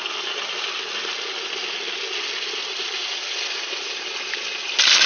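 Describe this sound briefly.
A steady, quieter hiss.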